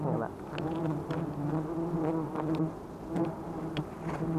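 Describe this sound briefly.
A swarm of wild honeybees buzzing close around their comb, a steady wavering hum, with scattered short clicks and rustles as the comb is handled.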